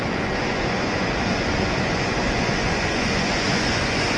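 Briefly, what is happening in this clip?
E7 series Hokuriku Shinkansen train departing and picking up speed past the platform, with a steady rolling and running noise.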